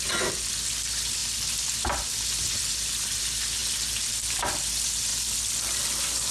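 Breaded ribeye steaks frying in oil in a cast-iron skillet: a steady sizzle. Three short knocks come through it, about half a second, two and four and a half seconds in.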